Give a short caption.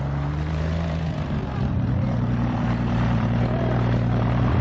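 A light single-engine propeller plane's engine running with a steady note.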